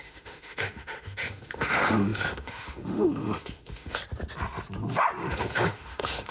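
Shiba Inu panting, with scuffling as it moves about on a quilted sofa cover. A brief sharp sound comes a little past halfway through.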